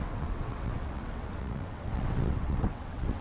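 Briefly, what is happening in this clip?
Road traffic on a city street, with cars going by, heard from a moving bicycle over a steady low rumble.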